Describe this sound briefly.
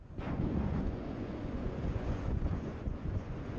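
Wind buffeting the microphone of a camera riding on a downhill mountain bike, mixed with tyre rumble and rattling over a concrete and gravel track.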